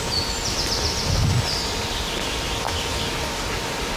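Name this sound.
bird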